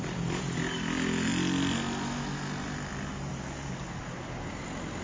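Street traffic: a motor vehicle drives past, its engine note swelling to a peak about one and a half seconds in and then fading, over steady traffic noise.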